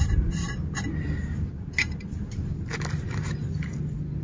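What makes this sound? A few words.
blade in husk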